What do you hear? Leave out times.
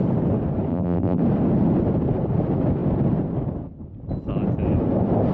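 Strong wind buffeting the camera microphone in loud, gusty, rumbling surges on an exposed mountain summit.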